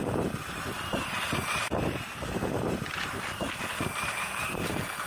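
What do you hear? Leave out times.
Plastic toy double-decker bus pushed by hand along a concrete ledge, its plastic wheels rolling with an uneven low rumble, and a wavering high whine that rises and falls throughout.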